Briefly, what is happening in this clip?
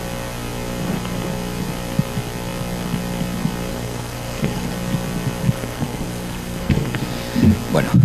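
Steady electrical mains hum from the hall's sound system.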